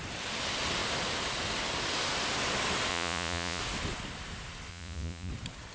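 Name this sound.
ocean waves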